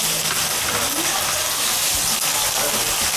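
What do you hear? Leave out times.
Chopped onions frying in hot oil in a kadai: a steady sizzle with many small crackles.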